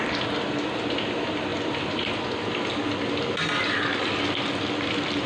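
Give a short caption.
Ketupat palas parcels frying in oil in a steel wok, with a steady sizzle throughout.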